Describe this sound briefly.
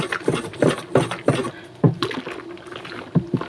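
A spatula stirring a watery, foamy soap mixture in a large plastic tub.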